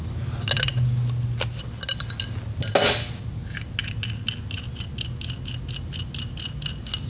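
Small metallic clicks and taps from fingers handling a carburetor metering block and working its power valve. There is one sharp clink about two and a half seconds in, then a run of light ticks at about four a second.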